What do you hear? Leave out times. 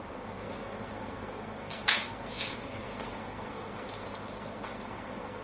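Steel tools clicking and clinking on the face of an anvil as a steel rule and scriber are handled and laid down, over a steady background hum.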